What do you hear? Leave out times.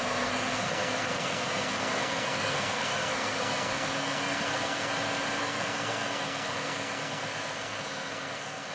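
Seed tender on a Mack R-series truck running steadily while its conveyor augers soybean seed into a Horsch SW600 commodity cart.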